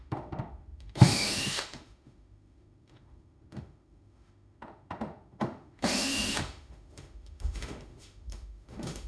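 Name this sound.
power drill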